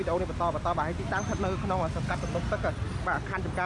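People talking over the steady low rumble of street traffic.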